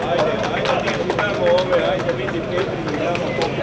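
A crowd of men talking and calling over one another at close quarters, several voices at once, with scattered sharp clicks through the din.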